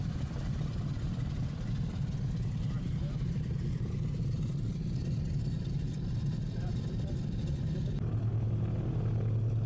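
Douglas C-47's twin Pratt & Whitney R-1830 radial engines running, heard from inside the cabin: a loud, steady low drone that cuts in suddenly just after the start. Near the end the low hum grows stronger as the aircraft begins to taxi.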